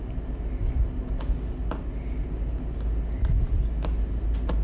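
Black paint marker pen tip tapping and scratching on a painted board as lines are drawn: a handful of sharp, irregular clicks over a low steady hum.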